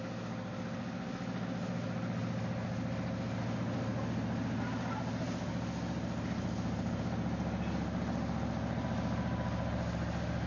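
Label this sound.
locomotive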